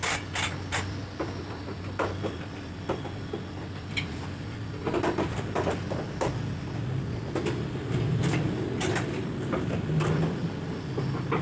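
Scattered clicks and knocks of hand work on a Panasonic split air-conditioner's indoor unit: its three cover screws being unscrewed, with someone shifting on a wooden stepladder.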